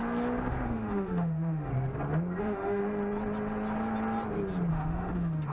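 Peugeot 106 Rallye's four-cylinder petrol engine at speed, heard from inside the cabin. The engine pitch holds high, drops sharply about two seconds in and again around five seconds, picking back up each time, then falls low near the end.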